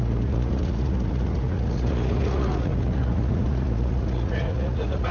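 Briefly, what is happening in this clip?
Inside a semi-truck's cab at highway speed.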